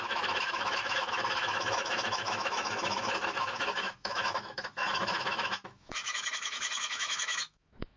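Round file scraping back and forth inside the steel eye of a hammer head, a steady dry metal-on-metal scratching with a short break about four seconds in. About six seconds in a click is followed by a brighter stretch of scraping, then a second sharp click near the end, after which it falls almost silent.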